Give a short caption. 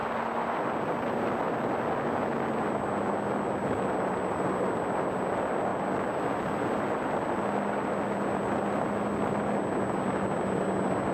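Flyzone Switch RC plane's electric motor and propeller humming in flight, heard from an onboard camera under a steady rush of air.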